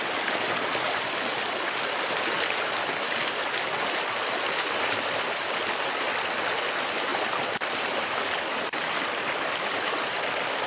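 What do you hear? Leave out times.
Small mountain creek rushing and splashing over rocks and low step-downs in a steady wash of water.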